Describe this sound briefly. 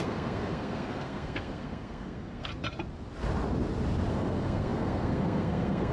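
Wind buffeting the microphone over the wash of surf.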